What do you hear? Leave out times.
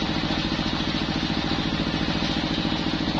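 Single-cylinder stationary diesel engine being hand-cranked and catching.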